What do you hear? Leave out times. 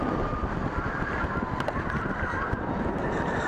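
Electric go-kart motor whining, its pitch climbing as the kart accelerates and dropping as it slows for corners, several times over. Under it is a loud, steady rush of wind and ride noise on the onboard microphone.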